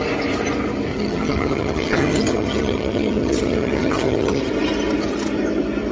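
Steady background hum and noise, with one short knock about two seconds in.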